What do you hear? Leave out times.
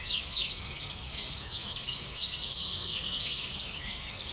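Small birds singing in rapid trills: runs of quick, high, falling notes repeated in bursts.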